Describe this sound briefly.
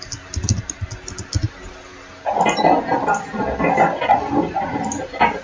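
Typing on a computer keyboard.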